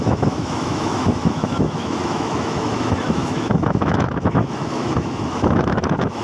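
Moving passenger train heard from inside at a window: a steady, loud running rumble with wind buffeting the microphone in uneven gusts.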